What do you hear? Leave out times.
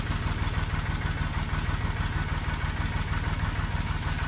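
Massey Ferguson tractor engine running steadily at an even speed.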